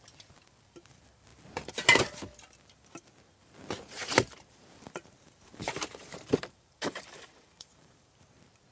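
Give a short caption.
Soda cans being taken out of a cardboard 24-pack box and set down on a wooden beam: cardboard rustling and scattered knocks and clinks of the cans.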